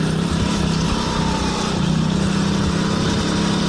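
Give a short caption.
Go-kart engine running hard from on board the kart, its pitch rising and falling over and over as it accelerates and eases off around the lap.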